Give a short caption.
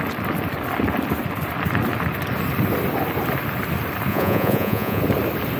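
Wind buffeting a camera microphone behind a furry wind muff, mixed with bicycle tyres rolling over a dirt and gravel track: a steady low noise with scattered small clicks from the gravel.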